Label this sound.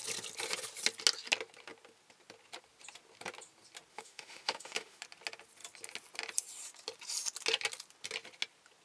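scrubbing brush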